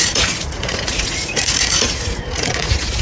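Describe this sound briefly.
Restored 1940 brass stirrup pump worked by hand, sending a hissing jet of water from its hose, with repeated sharp knocks from the pumping.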